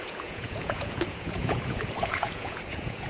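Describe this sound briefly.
A small hooked fish splashing and thrashing at the water's surface as it is played in on a fishing rod; the angler takes it for a tilapia.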